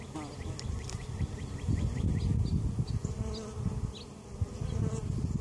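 Honey bees buzzing around an opened hive, the hum growing louder about two seconds in.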